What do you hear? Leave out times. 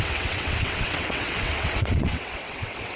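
Steady rain.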